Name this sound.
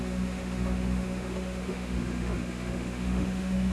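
boat engine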